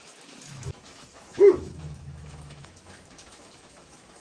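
Rain falling and dripping off the roof eaves, with a single brief, loud call about one and a half seconds in.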